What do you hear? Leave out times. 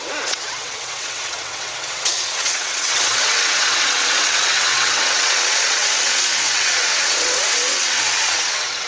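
The Buick LeSabre's 3.8-litre V6 idling steadily, running well.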